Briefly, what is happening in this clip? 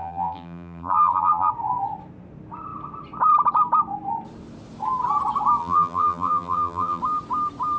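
Zebra dove (perkutut) cooing.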